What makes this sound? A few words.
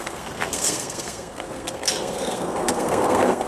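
skateboard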